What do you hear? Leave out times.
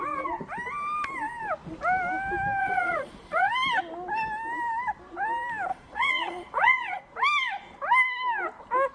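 Newborn White Swiss Shepherd puppies squealing and whining with high, rising-and-falling cries.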